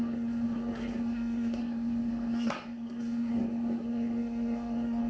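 Running noise inside the cabin of a moving electric airport train: a continuous rumble with a strong steady low hum, and a short swish about halfway through.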